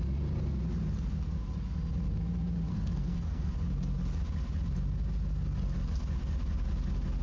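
The 4.7-litre V8 of a 2007 Dodge Ram 1500 running steadily as the truck reverses, with a loud exhaust rumble. It is louder than it should be because the tailpipe has rusted off the back of the stock muffler.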